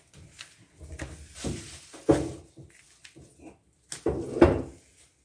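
A metal spoon stirring ground walnuts and granulated sugar in a plastic bowl: irregular gritty scraping strokes, with sharper knocks of the spoon against the bowl about two seconds in and again about four seconds in. The stirring stops about a second before the end.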